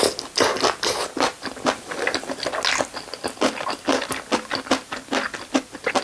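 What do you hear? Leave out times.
A person biting and chewing mouthfuls of kimchi cream fried rice with melted mozzarella, with many sharp wet clicks of the mouth and teeth in several bouts of chewing.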